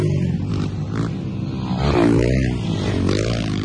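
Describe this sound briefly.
Race ATVs (quads) passing one after another at speed, each engine note swelling and fading as it goes by.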